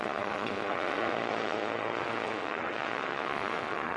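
Jet engines of a Boeing 757-200 airliner on final approach to land, a steady rushing jet noise with a faint low hum.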